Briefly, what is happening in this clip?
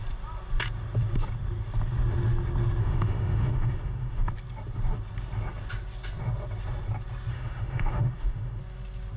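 Airsoft guns firing: scattered sharp single shots.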